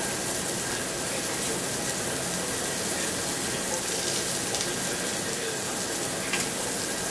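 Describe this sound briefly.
Pork sizzling on a tabletop barbecue grill: a steady crackling hiss that holds even throughout, with no breaks.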